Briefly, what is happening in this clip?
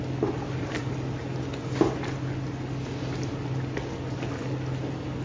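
Thick melon soup being stirred with a spatula in a large aluminium pot, a wet, squelching churn with a few faint scrapes against the pot, over a steady low hum.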